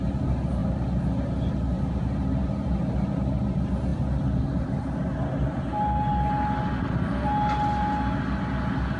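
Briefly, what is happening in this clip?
Komatsu hydraulic excavator's diesel engine running as it digs, a steady low rumble.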